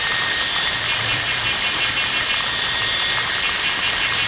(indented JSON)
{
  "title": "白玉瀑布, Jhiben - Cicadas and Insects",
  "date": "2014-09-04 18:06:00",
  "description": "Cicadas sound, Insects sound, No water waterfall, Broken water pipes\nZoom H2n MS+XY",
  "latitude": "22.69",
  "longitude": "121.02",
  "altitude": "164",
  "timezone": "Asia/Taipei"
}